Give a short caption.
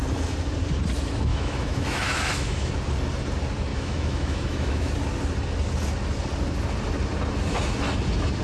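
Several CSX diesel-electric freight locomotives passing, their engines giving a steady low rumble and hum that grows slowly louder.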